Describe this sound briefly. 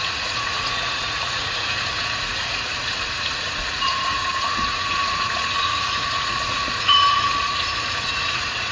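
Steady hiss, with a few faint, brief tones now and then and a couple of small knocks.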